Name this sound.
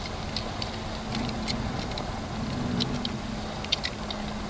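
fishing lure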